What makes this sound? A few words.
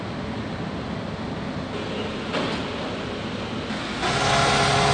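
ferry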